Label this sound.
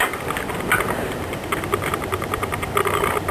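mechanical hum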